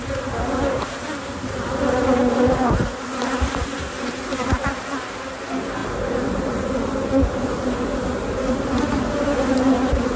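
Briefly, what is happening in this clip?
Honeybees buzzing around an open hive, a steady hum with a clear pitch, interrupted here and there by short knocks and clicks.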